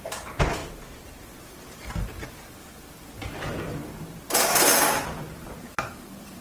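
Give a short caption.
Kitchen handling noises: a few sharp knocks and a dull thump.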